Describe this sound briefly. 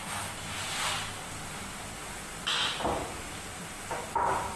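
Hands kneading flour dough in a steel plate: about five sharp knocks and slaps, each with a short ring from the metal plate, with soft rustling between them.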